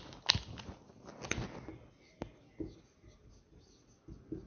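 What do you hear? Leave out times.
Felt-tip marker writing on a whiteboard.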